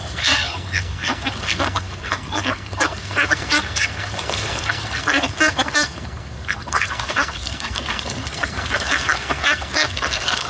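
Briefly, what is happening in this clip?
Many ducks quacking over one another in a dense, continuous chorus of short calls.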